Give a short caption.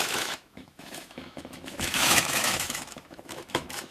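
Tissue paper crinkling and rustling as it is pulled back from a pair of trainers in a cardboard shoebox.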